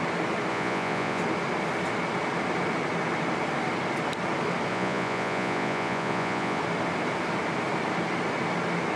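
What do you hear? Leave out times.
Steady cabin noise of a Boeing 777-300ER in flight: an even rush of airflow, engine and air-conditioning noise that holds the same level throughout.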